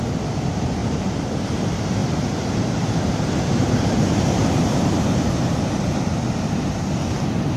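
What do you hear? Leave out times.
Surf on a sandy beach.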